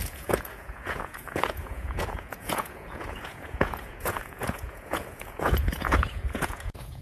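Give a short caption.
Footsteps of a hiker on a loose-stone dirt trail through dry grass: irregular crunching steps at walking pace, with a low rumble that comes and goes.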